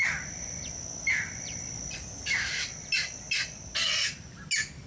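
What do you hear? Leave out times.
Green heron calling.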